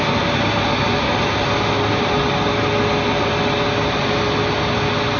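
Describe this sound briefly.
Blown-film extrusion line running: a steady machine whir and hum with a few faint steady whines over it.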